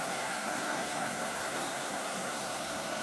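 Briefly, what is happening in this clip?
Small waterfall rushing with a steady noise of falling water, running high and rough.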